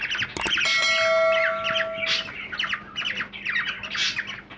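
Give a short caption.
Cockatiels chattering and squawking without a break, a rapid stream of short high calls.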